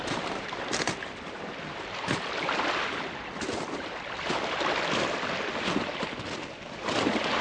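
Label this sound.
ocean waves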